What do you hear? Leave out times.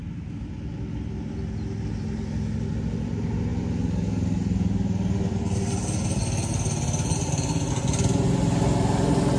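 Subaru Robin SP170 6-horsepower single-cylinder engine on a scooter running under way.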